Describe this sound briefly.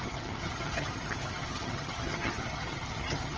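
Diced chicken and vegetables simmering and sizzling gently in their own juices in a frying pan, a steady bubbling hiss. A few soft knocks of the slotted spatula against the pan as the food is stirred.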